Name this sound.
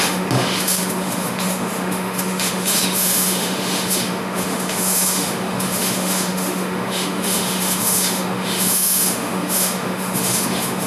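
scissors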